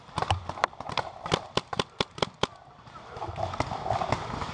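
Paintball markers firing a quick, irregular string of sharp pops for the first two and a half seconds or so, then a few more single shots near the end.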